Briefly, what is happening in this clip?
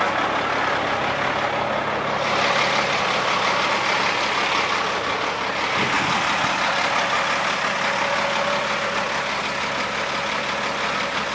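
A truck engine running as the vehicle moves along, under a steady rushing noise.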